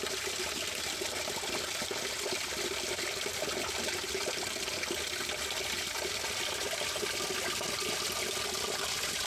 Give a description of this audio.
stream above a Woodbridge trail running into a Strawberry creek